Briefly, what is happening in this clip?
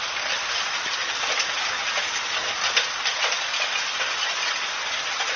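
Steady rain falling, a dense patter of small drop ticks.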